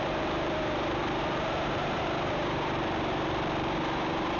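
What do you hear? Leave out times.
Go-kart engine running at speed, heard from on board the kart, its pitch rising and falling gently as the kart goes through the turns; loud and steady throughout.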